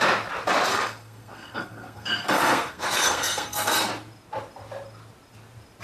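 Metal hand tools clattering and clinking as they are handled, in two bouts of a second or more each, then a few single clinks.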